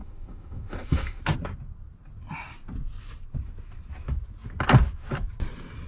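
Irregular knocks and thunks of things being handled and set against hard surfaces, with a brief rustle in the middle; the loudest knocks come a little past halfway.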